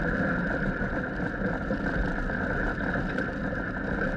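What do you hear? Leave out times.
Off-road race vehicle's engine running steadily under way over a rough dirt course.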